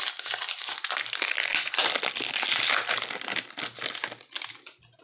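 The plastic wrapper of a Score football card pack crinkling and crackling as it is handled and torn open, loudest in the middle and dying away near the end.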